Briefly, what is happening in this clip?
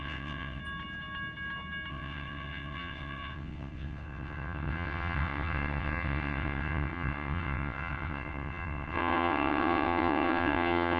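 BNSF geometry train's cars rolling past over the rails, the noise fading as the train draws away.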